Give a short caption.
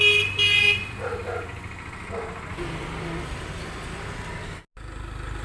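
Vehicle horns honking on the road.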